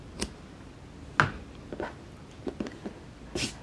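Scissors snipping sewing thread tails: a few faint, sharp clicks, the loudest about one and a half seconds in, with a short rustle of fabric being handled near the end.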